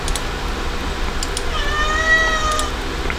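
A faint, high-pitched drawn-out call lasting about a second, near the middle, with a few soft clicks around it.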